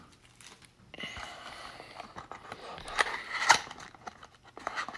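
A small cardboard Topps High Tek trading-card box being opened by hand. After a quiet first second the flap scrapes and rasps as it is worked loose, with two sharp snaps of cardboard a little after three seconds in.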